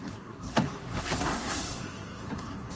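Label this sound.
packaging machine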